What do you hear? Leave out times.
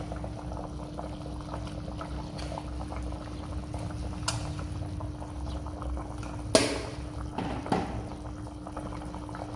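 A stainless steel pot of fish and vegetable soup boiling on the stove, bubbling steadily over a constant low hum, broken by a few sharp knocks.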